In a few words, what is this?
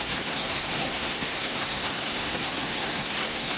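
waterfall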